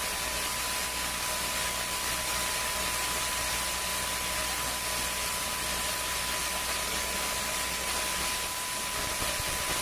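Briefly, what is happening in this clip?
Steady loud hiss of audio line noise, with a low electrical hum and a thin steady high tone underneath.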